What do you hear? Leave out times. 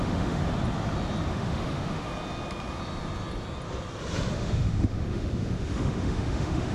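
Surf breaking on the beach, with wind buffeting the microphone.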